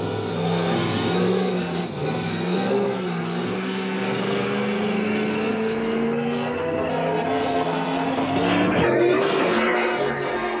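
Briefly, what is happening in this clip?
Dragster engine running steadily at a constant pitch.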